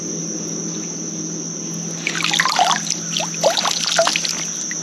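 Water splashing and dripping for about two seconds, starting a little before the middle, as a small flathead catfish is put back into the river and released.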